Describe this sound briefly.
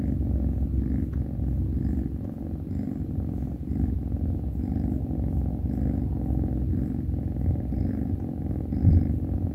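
Oriental kitten purring steadily while being stroked, a continuous low rumble with a faint even pulse.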